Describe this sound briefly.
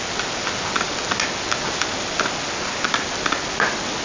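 A dog biting at its own front-paw toenails: irregular sharp clicks of teeth on claws, singly and in quick clusters.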